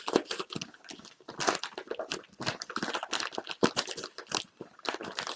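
Kraft paper mailer envelope crinkling and crackling in irregular bursts as it is twisted, squeezed and worked open by hand.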